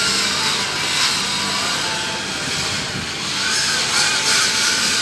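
A steady mechanical drone with a faint thin whine that drifts slowly up and down in pitch.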